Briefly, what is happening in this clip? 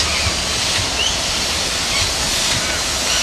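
Steam locomotive.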